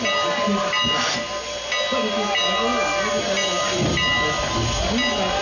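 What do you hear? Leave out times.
Canadian National No. 89, a 2-6-0 steam locomotive, standing with steam hissing.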